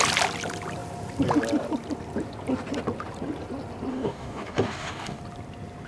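Hooked kingfish (king mackerel) thrashing and splashing at the water's surface beside the boat, the splashing stopping about half a second in. After that come quieter water and wind, with a few faint wavering sounds and a faint steady tone.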